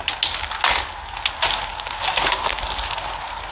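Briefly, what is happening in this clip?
Dry dead branches snapping and twigs crackling and rustling as deadwood is broken and pulled from brush.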